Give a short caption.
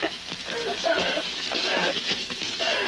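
Two men coughing and choking over and over in thick smoke, with short strained vocal gasps between the coughs.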